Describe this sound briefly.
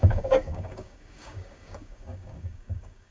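Small metal-on-wood clicks and knocks from working a hand screwdriver and a gas strut's metal bracket against the underside of a wooden cabinet door, irregular and scattered.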